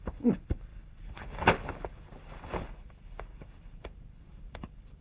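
Footsteps and scattered light knocks and rustles as a person moves about and climbs into a tent, with a brief short voice sound about half a second in.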